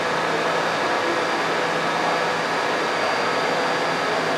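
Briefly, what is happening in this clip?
New York subway car standing still at a station: a steady hum of its air conditioning and on-board equipment, with several faint steady tones over it.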